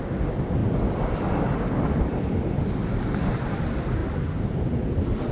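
Small ocean waves lapping and breaking over the edge of a rocky reef shelf, with wind noise on the microphone.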